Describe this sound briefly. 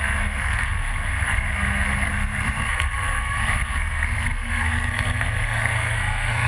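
Triumph Trophy touring motorcycle's engine running at road speed, its note rising and falling slowly as the throttle eases on and off, under steady wind and road noise.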